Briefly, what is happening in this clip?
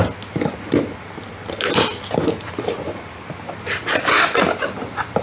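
Scissor blade slitting and tearing the packing tape on a cardboard box, in short, irregular scratchy strokes with pauses between them.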